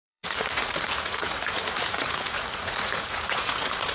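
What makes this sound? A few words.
crackling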